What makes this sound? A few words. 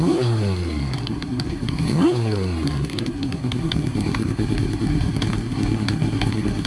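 motorcycle engine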